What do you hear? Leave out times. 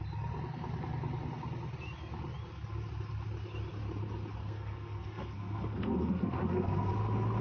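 Heavy diesel engines running.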